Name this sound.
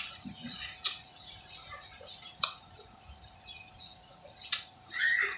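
eating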